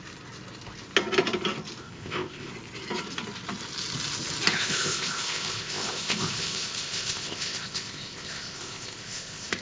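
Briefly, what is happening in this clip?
Hot hamburger patties sizzling in the open basket of a Cook's Essentials air fryer, with a spatula scraping and bumping against the basket's grate as the patties are lifted and moved.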